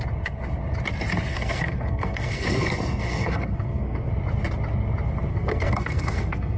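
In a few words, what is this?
truck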